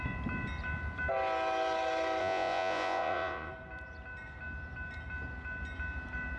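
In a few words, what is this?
train horn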